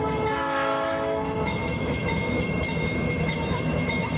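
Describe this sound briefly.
A train running through a grade crossing.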